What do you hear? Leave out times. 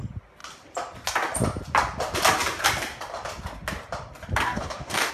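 Plastic sport-stacking cups being rapidly stacked up and down on stacking mats: a fast, uneven run of light plastic clacks and taps.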